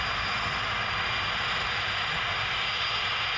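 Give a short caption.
Boeing 747-200 freighter's four Rolls-Royce RB211-524D turbofans running as the jet taxis past: a steady, loud jet noise with high whining tones over a low rumble.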